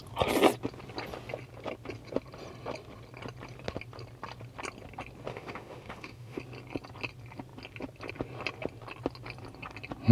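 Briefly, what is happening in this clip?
A person chewing and eating with chopsticks, picked up close on a clip-on microphone: soft chewing and mouth sounds with many small clicks of chopsticks against plastic food containers.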